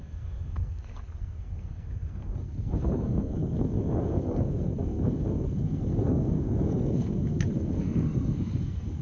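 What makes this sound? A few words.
wind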